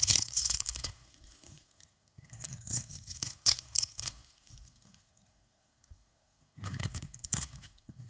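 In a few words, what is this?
dry soap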